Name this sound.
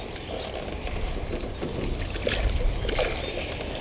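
wind noise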